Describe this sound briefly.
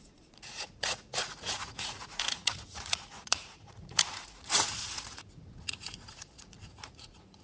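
Irregular rustling, scraping and clicking of hard plastic and metal parts being handled: a rotary telephone's plastic handset and its metal mouthpiece and earpiece capsules being fitted together by hand. The sounds come in short clusters with quieter gaps between.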